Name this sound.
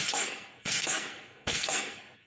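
rifle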